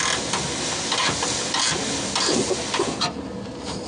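Ratcheting box-end wrench clicking in short bursts on a nut and bolt being run up, sharp metal ticks every half second or so.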